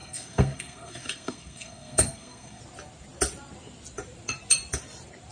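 Metal forks clinking and scraping against bowls as noodles are eaten, in scattered, irregular sharp clinks.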